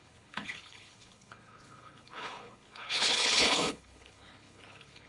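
Spicy cheesy ramen noodles slurped into the mouth: a short suck, then a longer, louder slurp about three seconds in.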